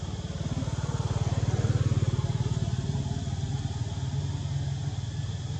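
A small engine running steadily with a fast, even pulse, louder about two seconds in and then easing off.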